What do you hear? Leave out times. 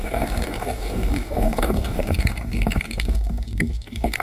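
Underwater noise picked up through a camera housing while swimming: a steady low rumble of water moving past the housing, with scattered clicks and crackles.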